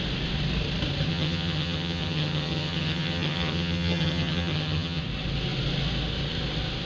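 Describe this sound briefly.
Several go-karts' small engines running as the karts lap the track and pass close by.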